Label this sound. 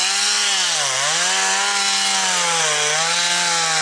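chainsaw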